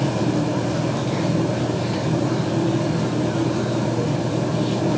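A steady low background hum with hiss and no distinct shot or impact.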